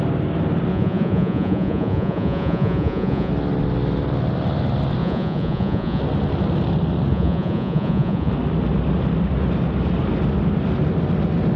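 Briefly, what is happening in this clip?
Douglas C-47 transport planes flying overhead, a steady drone of their twin radial piston engines and propellers.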